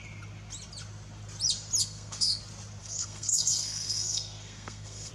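Baby macaque screaming, begging its mother to carry it: a few short high-pitched squeals a little over a second in, then a longer wavering scream.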